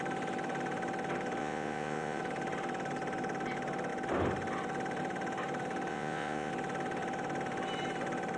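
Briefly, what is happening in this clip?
Super 8 film projector running, a steady motor hum and whir.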